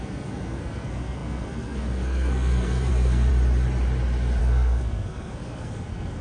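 Tata 407 four-cylinder diesel engine of an open 25 kVA generator set running with a steady hum. It grows louder about one and a half seconds in and drops back sharply a few seconds later.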